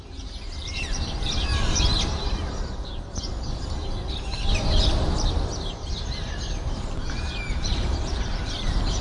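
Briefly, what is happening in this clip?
Small birds chirping and twittering again and again over a low rumble that swells and fades.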